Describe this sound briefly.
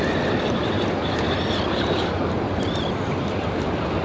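Outdoor waterside ambience: a steady low background rumble with short high bird chirps now and then.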